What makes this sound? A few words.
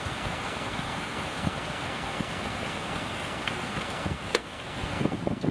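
console lid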